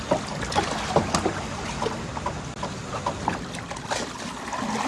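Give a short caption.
A wooden perahu tambang river ferry being rowed by hand, with irregular wooden knocks and clunks from the oar against the hull, over a steady wash of river water and wind on the microphone.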